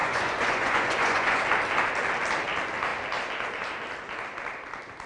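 Audience applauding at the end of a talk: dense clapping that holds steady, then gradually dies down over the last couple of seconds.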